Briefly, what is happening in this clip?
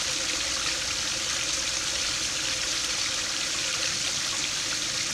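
Small stream of water falling over a low stone step into a shallow pool, a steady splashing trickle.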